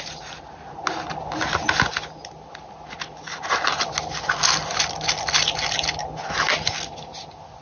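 Small plastic toy-house container being handled and opened, with bursts of plastic clicking and rattling as sequins and glitter are shaken out of it onto slime, and one sharp click about six and a half seconds in.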